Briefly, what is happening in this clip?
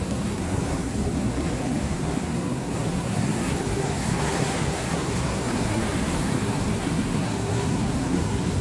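Ocean surf breaking and foaming seawater washing in and out around rocks at the water's edge, a continuous rushing with a heavy low rumble of wind buffeting the microphone.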